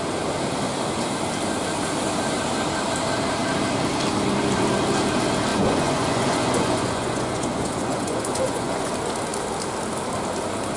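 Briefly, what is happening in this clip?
Steady rain with the hiss of traffic on a wet road.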